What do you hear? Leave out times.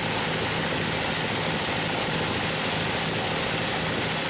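Sawmill band saw running and cutting lengthwise through an Albizia procera (wangkal) log: a steady, loud, dense hiss over the even low hum of the saw's drive.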